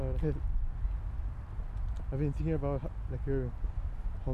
Centenary Park, Calgary, AB, Canada - queer spaces
“This is my Village” explores narratives associated with sites and processes of uneven spatial development in the East Village and environs. The recorded conversations consider the historical and future potential of the site, in relation to the larger development of the East Village in the city.